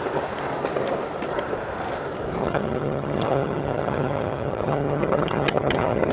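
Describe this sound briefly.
Skateboard wheels rolling on smooth concrete with a steady rumble, broken by many sharp clacks of the board popping, landing and hitting the ground.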